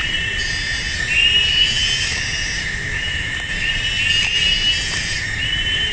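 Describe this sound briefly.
Forest insects chirping.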